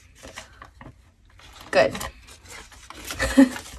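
Paper banknotes rustling faintly as they are handled and tucked into a clear plastic cash holder, in soft scattered strokes.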